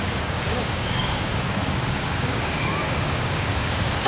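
Outdoor ambience: a steady low rumble with a few faint, short high chirps, and a single sharp click about four seconds in.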